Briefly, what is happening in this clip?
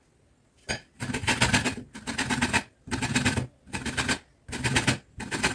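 Lemon zest being grated on a flat handheld metal grater.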